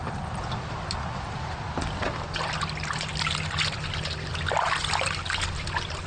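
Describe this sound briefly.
Raw chicken gizzards being washed by hand in a stainless-steel basin of water: irregular sloshing and splashing with many short wet clicks, over a low, steady hum.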